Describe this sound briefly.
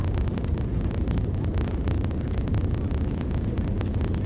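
Long, deep metro escalator running: a steady low rumble with rapid, irregular clicks.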